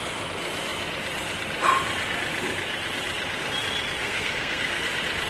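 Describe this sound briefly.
Toyota TownAce mini truck engine idling steadily while its cooling system is bled of air, the coolant still well below operating temperature.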